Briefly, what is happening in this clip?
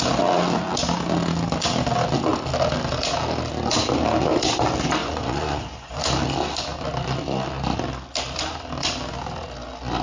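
Two Beyblade spinning tops whirring on a plastic stadium floor, with sharp clacks as they hit each other and the stadium.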